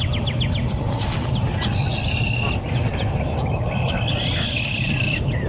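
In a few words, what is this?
songbird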